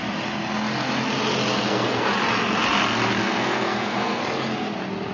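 A pack of dirt-track stock cars racing past, their engines running together in a loud, dense drone that swells to its loudest about three seconds in as the cars go by close, then eases off.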